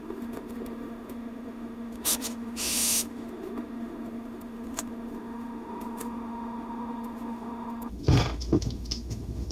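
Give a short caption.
Aerosol can of Unibond No More Gaps expanding foam spraying in a few short hissing spurts, the foam escaping out of the side at the top of its badly fitting click-on nozzle.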